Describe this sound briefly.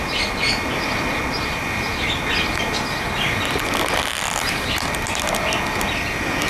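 Small birds chirping in the background over a steady faint high tone.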